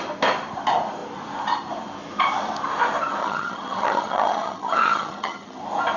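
Small cups from a toy magic set being picked up, set down and shuffled on a tabletop during a cups-and-balls routine. They make a dozen or so light clicks and knocks, some with a brief ring.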